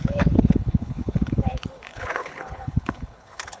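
Stunt scooter wheels rolling on a rough concrete driveway, a rattling low rumble for about two seconds, opened by a sharp clack.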